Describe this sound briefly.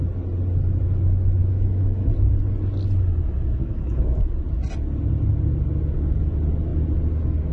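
Peugeot 206 1.4 petrol heard from inside the cabin while driving: a steady low drivetrain drone with a tonal gear noise over it. This is the noise the car makes when the foot comes off the accelerator, put down to a worn helical gear in the gearbox whose teeth are eaten away.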